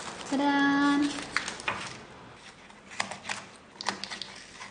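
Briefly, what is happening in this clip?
Bubble wrap crinkling and crackling as it is snipped with scissors and pulled off a small parcel, full of small clicks.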